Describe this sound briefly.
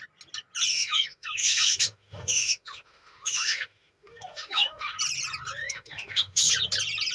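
A flock of budgerigars chattering: many short, high chirps and squawks overlapping in quick succession.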